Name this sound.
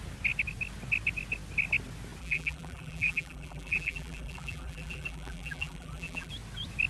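quail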